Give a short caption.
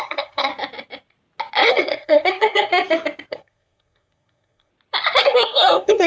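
A young boy laughing hard, open-mouthed belly laughs in about five bouts with short pauses between.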